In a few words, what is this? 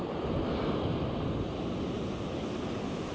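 surf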